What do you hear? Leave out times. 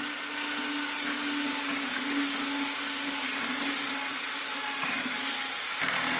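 Electric drill with a paddle mixer running steadily in a bucket, stirring gelatin powder into water, with a low motor hum and a few brief knocks along the way.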